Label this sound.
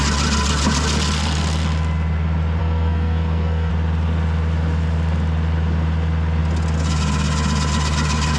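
stump grinder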